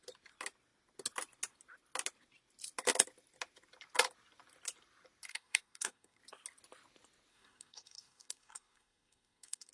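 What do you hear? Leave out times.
Irregular clicks and clinks of plastic modular circuit breakers and a distribution block being handled and fitted onto a steel DIN rail, with a screwdriver working the terminal screws.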